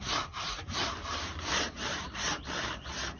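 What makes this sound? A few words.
polisher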